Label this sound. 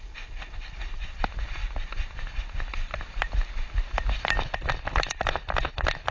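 dog footsteps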